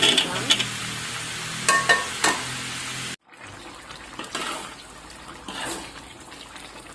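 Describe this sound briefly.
Cubed potatoes tumbling from a bowl into an aluminium wok of chicken pieces, clattering in a quick run of knocks over a steady hiss. After a sudden cut, the much quieter rendang simmering in coconut milk, with a spoon stirring it now and then.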